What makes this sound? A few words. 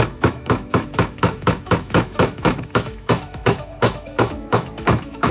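hammer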